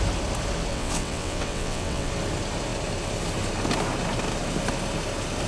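Steady low hum of a car idling, heard from inside the cabin, with a few faint clicks.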